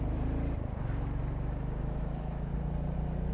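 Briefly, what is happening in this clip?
Royal Enfield Classic 350's single-cylinder engine pulling away.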